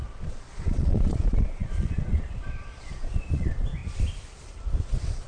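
Low, uneven rumbling of wind and handling on the camera microphone, with a few bird chirps about halfway through.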